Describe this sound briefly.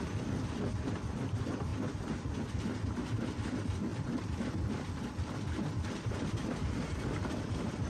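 Jaw crusher crushing stone: a steady low rumble with a dense, rapid clatter of rocks knocking and breaking between the jaws.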